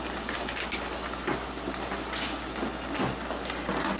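Wooden spoon stirring ground beef in simmering tomato sauce in a metal pot: a steady hiss from the sauce with a few sharp taps of the spoon against the pot.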